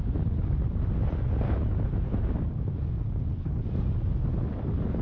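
Wind rushing over the microphone of a skier moving downhill, a loud steady rumble, with the hiss of skis sliding over groomed snow swelling about one and a half seconds in.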